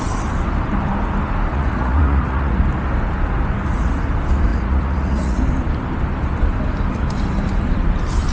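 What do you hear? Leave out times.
Road traffic.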